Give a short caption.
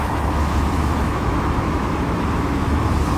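Range Rover Velar's diesel engine idling steadily, a continuous low rumble.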